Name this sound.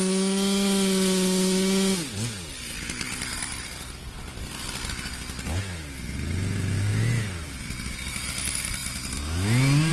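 chainsaw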